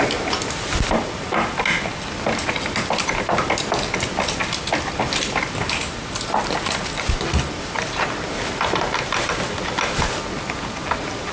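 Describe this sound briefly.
Irregular light clicks and taps of a small screwdriver and fingers working on screws, metal shielding and cable connectors inside an opened iMac G4.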